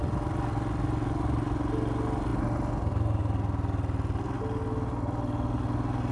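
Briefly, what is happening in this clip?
Motorcycle engine running steadily at low speed while the bike rides over a rough brick road, with some clatter from the bike.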